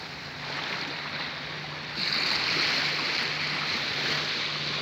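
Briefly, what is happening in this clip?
Small sea waves washing up on a sandy shore.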